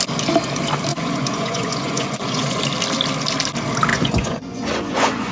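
Kitchen tap running into a stainless steel sink, with hands being washed under the stream, splashing.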